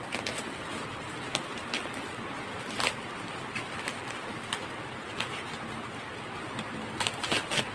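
Plastic bubble-wrap packaging being cut with a knife and pulled apart by hand, crinkling with scattered sharp crackles, several close together near the end, over a steady background noise.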